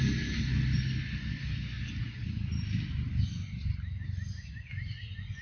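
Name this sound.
rumble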